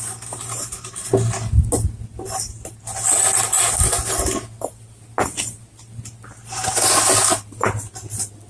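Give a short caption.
Short wooden board scraped in strokes across the sand bed under the pavers to level it, a gritty rasping, with scattered sharp clicks and knocks of concrete pavers being set in place.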